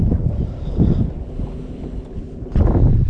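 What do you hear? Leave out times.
Wind buffeting the microphone in uneven gusts.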